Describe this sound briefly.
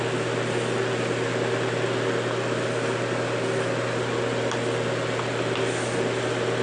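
Steady low hum of a fan or similar running machine in a small room.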